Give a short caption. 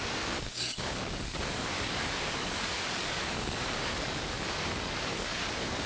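Handheld electric angle grinder grinding a white stone elephant statue: a dense, steady grinding noise, strongest in the high pitches, with many short dips as the disc eases off and bites into the stone again.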